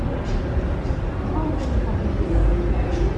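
Steady low rumble of restaurant room noise with faint voices in the background and a few faint clicks.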